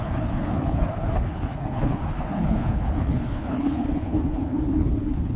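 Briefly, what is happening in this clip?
Storm wind rumbling on the microphone.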